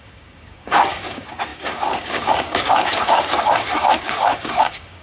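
Wooden spatula stirring thick melted jaggery syrup in a kadhai: a sticky scraping in even strokes, about three a second, starting about a second in.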